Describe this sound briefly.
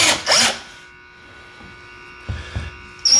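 Cordless DeWalt drill with a countersink bit boring pilot holes into a wooden corner brace.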